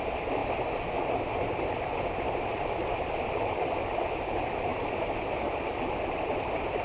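Shallow rocky stream running over stones in riffles: a steady, even rush of water.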